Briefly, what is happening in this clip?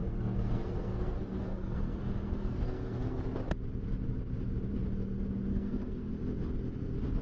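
Motorcycle engine running while riding on the road, with wind rush.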